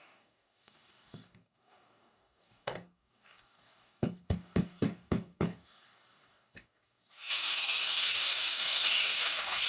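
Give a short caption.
A bristle brush scrubbing a corroded electrical connector with rubbing alcohol: fast back-and-forth strokes in two spells.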